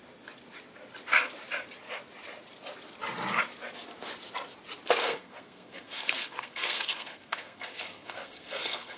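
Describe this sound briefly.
Staffordshire bull terrier-type dogs panting in short, irregular bursts after rough play, with scattered brief clicks.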